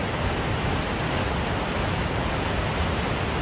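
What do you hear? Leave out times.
Waterfall on the Bighorn River pouring into a narrow rock canyon: a loud, steady rush of falling water that does not change.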